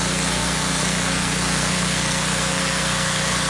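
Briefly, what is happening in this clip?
Gas pressure washer with a Honda GC190 single-cylinder four-stroke engine, running steadily under load, with the loud hiss of its fan-tip nozzle spraying water onto wooden deck boards.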